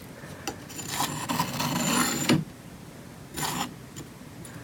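Metal palette knife scraping thick paint across a stretched canvas: one long stroke of about a second and a half, then a short one, with a few light taps of the knife.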